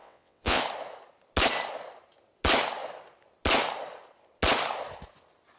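Six pistol shots fired at a steady pace of about one a second, each trailing off in a short echo.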